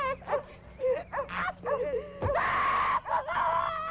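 A woman screaming and wailing in distress, her cries wavering and sliding in pitch, with one sharp thud about two and a half seconds in.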